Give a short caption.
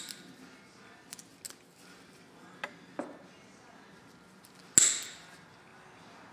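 Side cutters snipping the nubs off a rubber coil-spring isolator flush.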